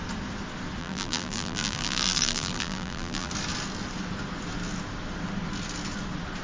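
Taker-in wire-mounting machine running with a steady hum as metallic card wire is wound onto the taker-in roller, with bursts of metallic clicking and rattling from the wire feed, about a second in and again near the end.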